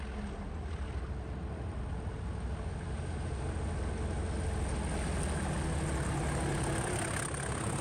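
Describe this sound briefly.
Two Class 37 diesel locomotives with English Electric V12 engines, working hard, approach and pass with a test train. The engine sound builds steadily, is loudest as the locos go by, dips.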